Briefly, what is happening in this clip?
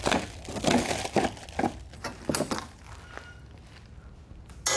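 Plastic stretch wrap being torn and pulled off a pallet of cardboard-packed sheet-steel parts: a run of sharp crackles and rustles.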